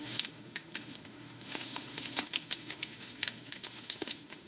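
Foil whole-bean coffee bag crinkling as it is handled, a dense run of irregular crackles and small clicks.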